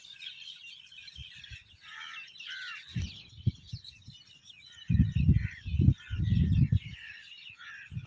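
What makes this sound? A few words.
birds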